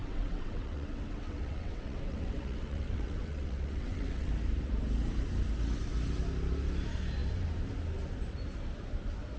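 Night street ambience with road traffic: a steady low rumble of cars. One vehicle passes closer through the middle, swelling and then fading.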